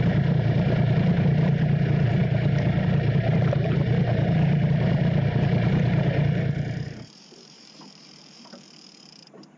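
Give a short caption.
Outboard motor and spinning propeller heard from underwater.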